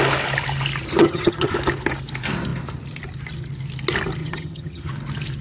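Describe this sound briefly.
Water from a garden hose running into a plastic bucket of freshly dug ginger rhizomes, splashing as a hand rubs and stirs them clean.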